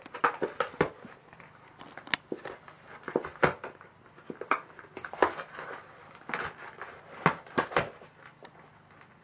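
A Pembroke Welsh corgi crinkling and tearing a snack bag and paper wrapping with its mouth: irregular sharp rustles and rips.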